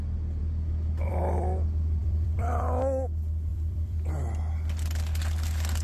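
Steady low drone of the semi truck's running engine heard inside the cab. Two brief voice sounds come in the middle. A plastic bag of dog treats crinkles as it is handled near the end.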